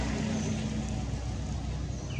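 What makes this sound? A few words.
vehicle engine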